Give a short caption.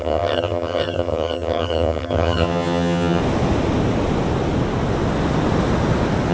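A bird calling over and over in short, curving notes above a steady wash of sea and wind.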